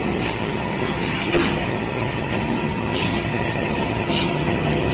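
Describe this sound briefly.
Bakery dough mixer running, its kneading arm churning flour in a steel bowl with a steady mechanical drone.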